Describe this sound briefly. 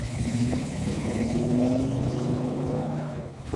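Muscle cars, among them a Dodge Challenger, pulling away one after another and accelerating hard. Their engines rev up in several rising sweeps as each one passes.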